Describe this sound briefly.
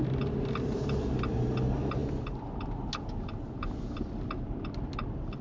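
Inside a car on the move: steady engine and road rumble.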